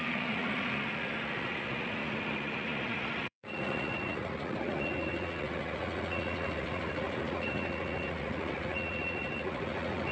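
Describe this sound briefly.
Marine diesel generator set (auxiliary engine) running steadily with its alternator turning.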